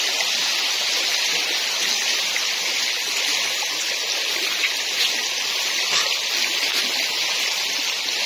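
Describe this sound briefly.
Shallow stream running over stones: a steady rush of water.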